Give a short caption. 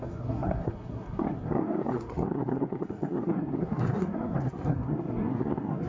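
Distant aerial fireworks display: a continuous rumble of overlapping shell bursts.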